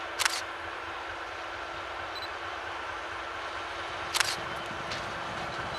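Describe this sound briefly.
ČKD T458.1 'hektor' diesel shunting locomotive approaching slowly with loaded cement hopper wagons, its six-cylinder diesel engine running with a steady drone that grows louder as it nears.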